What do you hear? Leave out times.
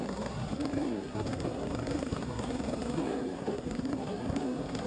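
Dirt bike engine revving up and down repeatedly as it is ridden over a rough trail, with wind buffeting the helmet-mounted microphone.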